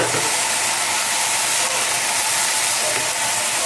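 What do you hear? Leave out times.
Shrimp stock sizzling and hissing as it is poured into a hot pot of egg noodles, rice vermicelli, shrimp and egg, a steady sizzle throughout. Later a spatula stirs through the noodles with a few short scrapes.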